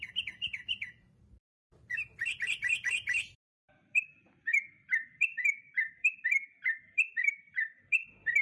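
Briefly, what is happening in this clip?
Yellow-vented bulbul calling: a couple of short, harsh chattering bursts.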